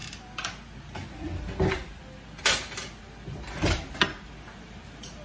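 Kitchen handling sounds: a jar of minced garlic being opened and a kitchen drawer pulled open, about six short clicks and knocks spread through, the loudest near the middle.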